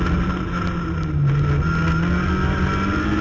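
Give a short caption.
Rally car engine run hard on a special stage, heard from inside the cabin: its pitch climbs through each gear and drops back at the shifts and lifts.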